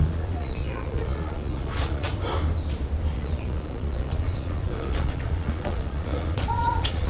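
Insects trilling steadily at one high pitch over a low rumble, with scattered faint clicks and a short whistled note near the end.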